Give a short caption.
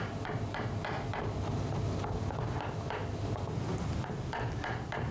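Kitchen knife chopping soft roasted aubergine on a plastic cutting board.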